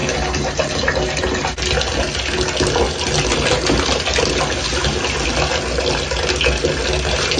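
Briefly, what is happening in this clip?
Bathtub spout running steadily, its stream splashing into shallow water in the tub as it fills.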